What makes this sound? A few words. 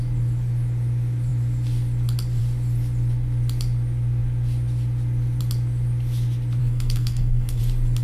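computer keyboard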